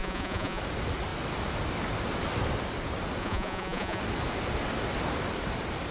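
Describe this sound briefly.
Heavy ocean surf.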